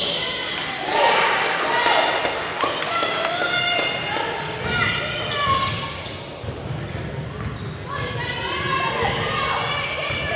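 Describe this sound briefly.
Basketball game on a hardwood gym floor: the ball bouncing, sneakers squeaking in short high-pitched chirps, and players' voices, all echoing in a large gym.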